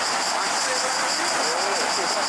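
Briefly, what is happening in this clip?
A chorus of insects chirping high in the trees in a fast, even rhythm, over the steady noise of street traffic.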